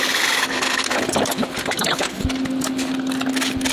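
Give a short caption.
Cordless drill running in bursts as the couch's metal mounting brackets are fastened to a wooden deck, with knocks and clicks of hand tools.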